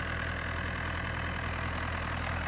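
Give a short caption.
A 16 kVA diesel generator engine started from a push-button wired straight to its 24 V starter motor relay, bypassing the control panel.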